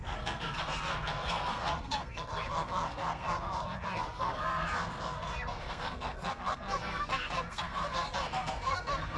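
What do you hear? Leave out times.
A mixed flock of domestic and Canada geese honking, with many calls overlapping and no let-up.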